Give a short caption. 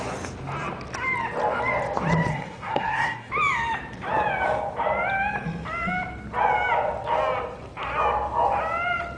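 Newborn American Pit Bull Terrier puppies squealing and whimpering over and over: short, high cries that drop in pitch, one after another.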